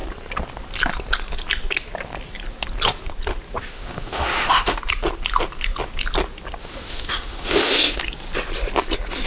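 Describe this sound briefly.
Close-up eating sounds of braised beef tendon: biting and chewing, with wet, sticky mouth clicks and smacks throughout and a few longer, louder sucking sounds.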